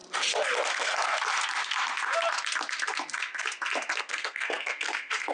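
A small group applauding, starting about half a second in and thinning out toward the end.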